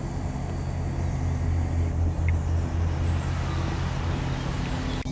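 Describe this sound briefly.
A steady low engine hum from a motor vehicle.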